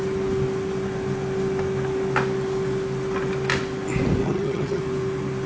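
BKN-S82 soft-serve ice cream machine running while it dispenses, its twin refrigeration compressors and beater motors giving a steady hum with one constant tone. A few light clicks fall around the middle, and a brief low rumble comes about four seconds in.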